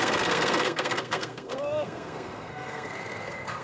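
Small backyard roller coaster car rattling fast along its steel track for about the first second, then running on more quietly. A child's short cry comes about two seconds in.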